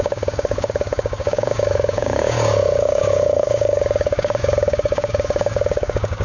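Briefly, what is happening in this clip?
Hero Glamour 125's single-cylinder engine running with its exhaust piped through a hose into a soft-drink can tied to the silencer, a homemade exhaust mod.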